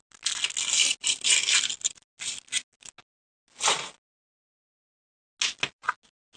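Crinkly wrapper being handled and torn open: a dense rustle lasting about two seconds, a short swish a little later, then a sharp click about five and a half seconds in followed by a few faint ticks.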